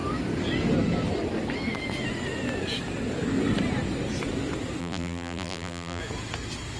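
Indistinct murmur of people's voices, swelling twice, with a few thin whistled bird calls over it in the first half and scattered faint clicks.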